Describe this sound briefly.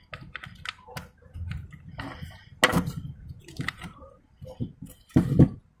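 Chunky plastic toy building bricks clicking and knocking as they are handled, pressed together and set down, in irregular sharp clicks with pauses between.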